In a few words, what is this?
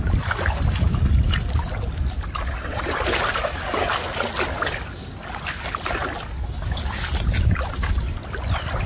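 wading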